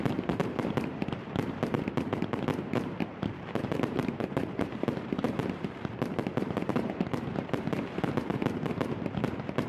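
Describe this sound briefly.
Fireworks display.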